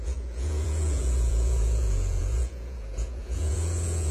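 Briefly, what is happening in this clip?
Diesel dump truck engine, the truck heavily laden with oil palm fruit bunches, labouring slowly over a badly potholed dirt road.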